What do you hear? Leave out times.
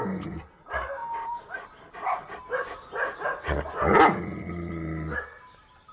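German Shepherd barking: loud barks singly and in quick runs of two or three, with short pauses between, repeated throughout.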